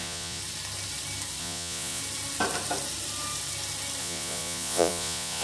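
Raw beef mince frying on high flame in a nonstick pan, a steady sizzle as its water cooks off. A few sharp knocks come in the second half, the loudest near the end as a spatula starts stirring against the pan.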